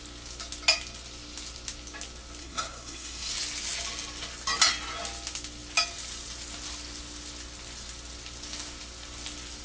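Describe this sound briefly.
Cauliflower fritters frying in oil in a skillet, a steady sizzle throughout. A metal utensil clicks and scrapes against the pan about a dozen times as the fritters are worked.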